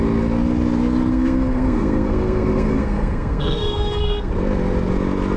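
Sport motorcycle engine pulling hard under throttle, its pitch rising and then dropping at gear changes about one and a half and two and a half seconds in, over steady wind noise. A vehicle horn sounds briefly in the middle.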